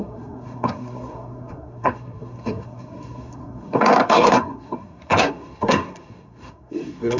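Suspension parts being handled and worked back into place by hand: a few sharp clicks, a short scraping rustle in the middle, then two sharp knocks.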